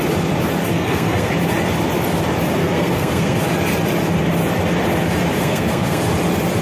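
Steady low rumbling hum with a constant low tone, the background noise of a large indoor hall, with no distinct events.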